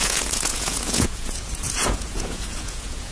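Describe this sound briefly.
Marshmallows being torn apart: sticky tearing and crackling sounds that come in several irregular bursts.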